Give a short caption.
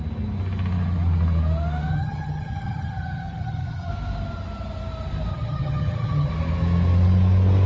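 Fire engine siren winding down.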